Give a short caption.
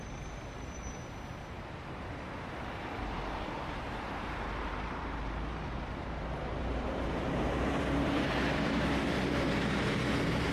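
Steady city traffic hum.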